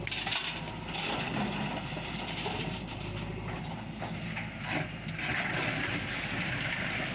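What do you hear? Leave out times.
JCB backhoe loader's diesel engine running under load while its rear bucket digs and scrapes through broken stone, with rocks grinding and clattering. The noise is loud and steady.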